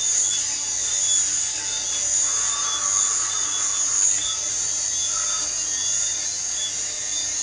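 Small handheld electric fan running with a steady whir of its motor and blades.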